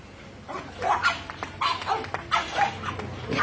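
Dogs barking in a fast run of short barks that starts about half a second in, turning to higher yips near the end.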